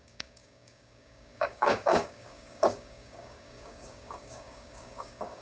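Plastic bottom cover of a Singer 1116 sewing machine being fitted: a quick cluster of three knocks about one and a half seconds in and one more a moment later, then a few faint screwdriver ticks near the end.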